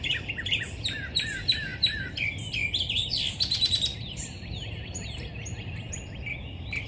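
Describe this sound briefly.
Several songbirds singing at once in a morning chorus: overlapping chirps, whistles and rapid trills.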